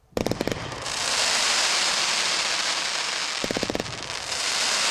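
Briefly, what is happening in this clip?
Firework cake of 30 mm tubes firing shot after shot.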